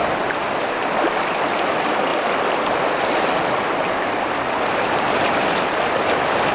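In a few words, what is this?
stream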